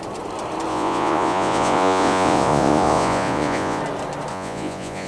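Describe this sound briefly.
Road traffic passing: a rushing tyre-and-engine noise swells and fades in slow waves.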